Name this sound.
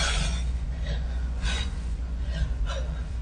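breathing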